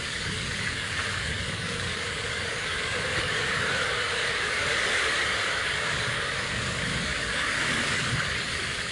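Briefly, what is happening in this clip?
Steady rushing noise of water, with low rumbling that swells and fades several times.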